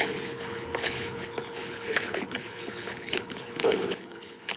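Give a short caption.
Fluffy green slime pressed and kneaded by hand in a plastic tub, giving soft crackling and many small sticky clicks and pops.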